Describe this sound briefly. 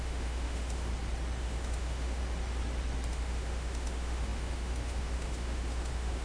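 Light, scattered computer mouse clicks over a steady low hum.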